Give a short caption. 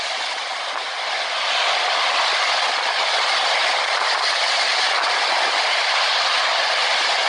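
Rough storm surf: waves breaking against a concrete jetty and rocks, with a steady wash of foam and spray.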